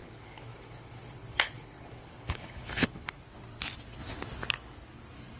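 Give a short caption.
1967 Zippo windproof lighter's chrome lid being flicked open and snapped shut, giving a series of sharp metallic clicks, several with a brief ring. The hinge is new and still tight.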